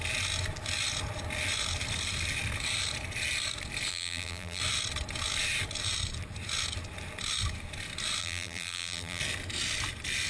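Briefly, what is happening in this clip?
Continuous irregular metallic rattling, clicking and scraping of via ferrata carabiners sliding along the steel safety cable and boots stepping on the metal grating of a suspension bridge.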